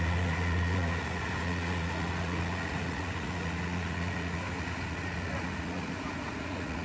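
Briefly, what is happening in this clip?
Kubota combine harvester's diesel engine running steadily as the machine works through standing rice, a constant low drone.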